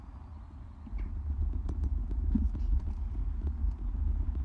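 Low rumble on an action camera's microphone, growing stronger about half a second in, with scattered irregular light clicks and knocks.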